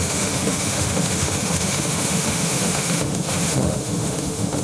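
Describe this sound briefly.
Surface noise of an Edison Kinetophone phonograph cylinder recording, a steady scratchy hiss and crackle with no speech.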